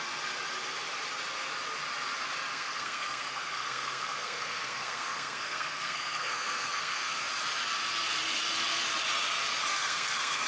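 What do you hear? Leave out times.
Model railway goods train running round the layout: the steady whirr of the small electric locomotive motor and the rattle of wagon wheels on the track.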